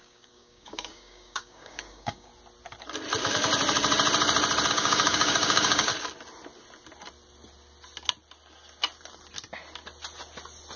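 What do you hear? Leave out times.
Singer 301-2 sewing machine stitching through four layers of thin leather.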